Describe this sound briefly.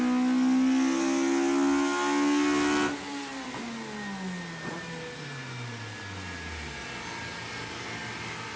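Toyota 4A-GE twin-cam four-cylinder with individual throttle bodies making a full-throttle dyno pull.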